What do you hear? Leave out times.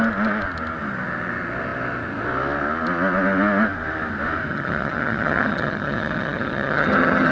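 Motocross bike engine running hard under the rider, its pitch climbing and dropping several times as the throttle is opened and closed. Heard close up from a camera mounted on the bike.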